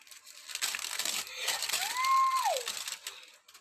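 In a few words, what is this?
wrapping paper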